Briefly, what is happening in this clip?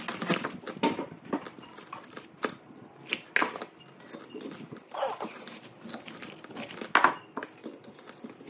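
Hand work on a burnt three-phase motor's stator as the old copper winding is stripped out: irregular clicks, knocks and metallic clinks.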